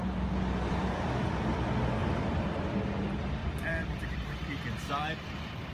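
Steady low rumble of a 6.7-litre Cummins turbo-diesel idling.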